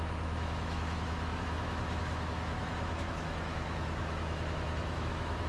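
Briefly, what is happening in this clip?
A fishing boat's engine running steadily below deck: a loud, unchanging low drone.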